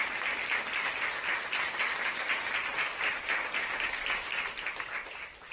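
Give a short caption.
Audience applauding steadily with dense clapping after a dance performance ends.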